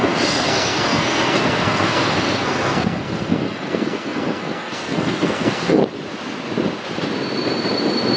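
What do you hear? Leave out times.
Long double-stack intermodal freight train rolling past on a curve: a steady rumble and clatter of wheels on rail, with high wheel squeal from flanges grinding against the curved rail.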